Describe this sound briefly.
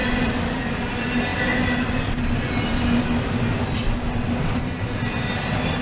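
Model freight train of double-stack container cars rolling along the layout track: continuous wheel-on-rail running noise with a steady hum underneath.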